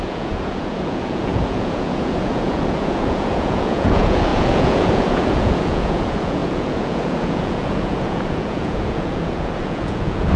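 Wind blowing steadily outdoors, with gusts buffeting the microphone about three and a half seconds in and again near the end.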